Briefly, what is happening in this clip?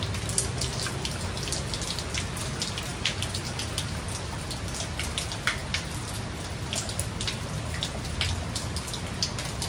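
Heavy downpour: a steady hiss of rain with many sharp ticks of drops landing close by, over a low rumble.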